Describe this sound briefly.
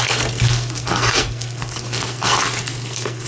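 Hands opening trading-card packaging: a steady run of irregular crinkling and crackling as a box is opened and a foil pack wrapper is torn and peeled back, over a steady low hum.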